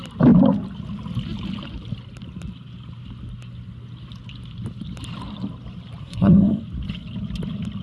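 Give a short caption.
Muffled underwater sound picked up by a submerged camera: a steady low rush of water, broken by four short, louder surges spread through it.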